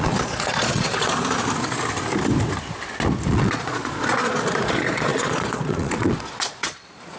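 Kick scooter wheels rolling over an asphalt driveway, with a few sharp clacks of the scooter striking the ground or ramp; the clearest comes just past three seconds and another near the end.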